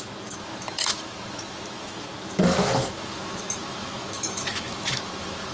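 Stainless steel mixer-grinder jar and steel bowl clinking and knocking against each other as they are handled, with sharp clicks near the start and about half a second in, one louder clatter about two and a half seconds in, and a few light clicks after it.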